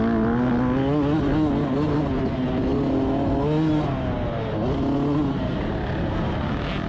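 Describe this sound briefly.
Yamaha YZ125's single-cylinder two-stroke engine under hard riding, revving up and easing off so its pitch climbs and drops several times.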